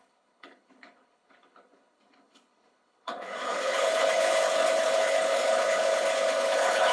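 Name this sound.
bandsaw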